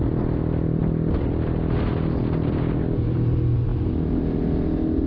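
Motorcycle engines running at steady highway cruising speed: the rider's Yamaha R15 and a Benelli 600i alongside, with wind rushing over the microphone. The engine tone shifts about four seconds in.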